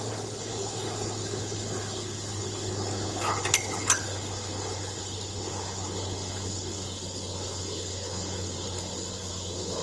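Metal fittings of a yoga swing clinking against each other and the frame as the swing takes a person's weight: two sharp, ringing metallic clinks about three and a half seconds in, over a steady outdoor hum.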